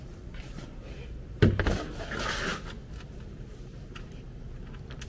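A single sharp knock a little under one and a half seconds in, followed by a brief scraping rustle and a few light clicks, over a steady low hum.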